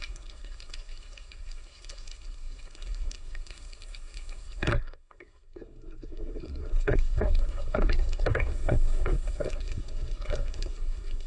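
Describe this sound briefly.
Underwater sound of a speargun.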